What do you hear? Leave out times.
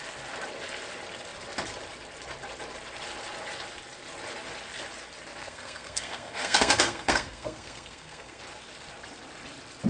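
Spaghetti simmering in white wine and lemon juice in a nonstick skillet, a steady low sizzle as the wine cooks down to drive off its alcohol.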